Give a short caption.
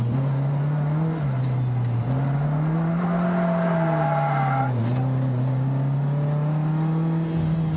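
Sports car engine heard from inside the cabin while lapping a race circuit. Its note falls and rises several times through the corners early on, holds steady along a straight.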